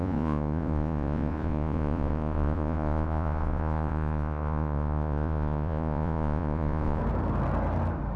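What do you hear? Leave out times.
Motorcycle engine running while riding in traffic, under heavy wind rumble on the helmet-mounted microphone.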